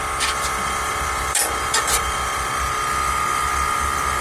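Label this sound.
machine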